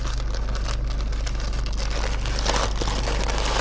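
Plastic courier mailer bag crinkling and rustling as it is pulled and torn open, with a louder tear about three seconds in, over a steady low hum.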